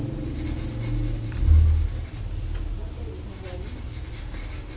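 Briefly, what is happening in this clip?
Pencil strokes on paper: faint, intermittent scratching of sketch lines as a dog's mouth is drawn, over a low steady hum.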